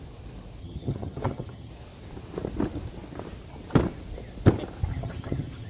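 A large soft-sided fabric bag being handled and pulled open: faint scattered rustling with a few short, sharp clicks.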